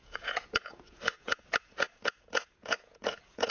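A blade chopping food: a quick run of sharp cutting strikes, about three a second at uneven spacing.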